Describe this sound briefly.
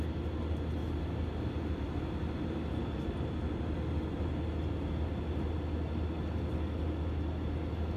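Steady in-flight cabin noise of an Airbus A320 heard inside the cabin at a window seat over the wing: jet engines and airflow making a constant roar with a strong low drone.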